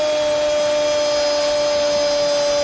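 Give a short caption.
Sportscaster's long held 'Gooool' goal shout in Spanish: one unbroken high note that drifts slowly lower. It sits over a steady noisy background.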